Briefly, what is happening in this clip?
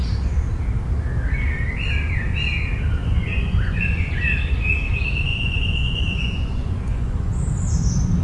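Birds calling: many short, overlapping chirps and calls, some sliding down in pitch.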